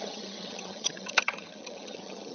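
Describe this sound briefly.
Scattered sharp clicks and small scrapes of a screwdriver backing out the screws that hold a car's radio unit in the dashboard, with metal tool tapping plastic trim, over a steady background hum.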